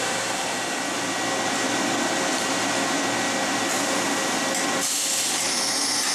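Clausing Storm 1020SF CNC vertical machining center running with a steady hum of its auxiliary units. About three and a half seconds in, its double-arm automatic tool changer starts a tool change, and a loud high hiss rises around four and a half seconds in and again near the end.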